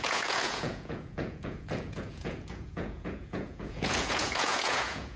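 A group of girls stamping and clapping in rhythm on a wooden floor, about four hits a second, with two louder, noisier bursts, one near the start and one about four and a half seconds in.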